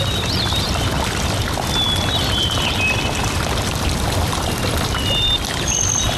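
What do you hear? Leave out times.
Water splashing and churning as pelicans beat their wings and run across the surface.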